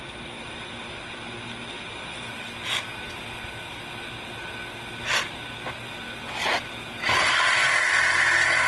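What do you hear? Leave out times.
Cordless reciprocating saw cutting through the sheet metal and tubing of an air-conditioning condenser unit.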